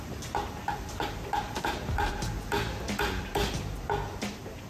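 A cook's cleaver chopping cooked chicken on a chopping board: about a dozen sharp chops, roughly three a second, each with a brief ring.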